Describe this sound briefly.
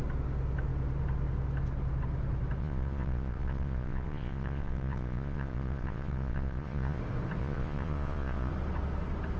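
Inside a 2023 Kenworth T680's cab while driving: the engine's steady low drone and road noise, the drone's pitch shifting a few times.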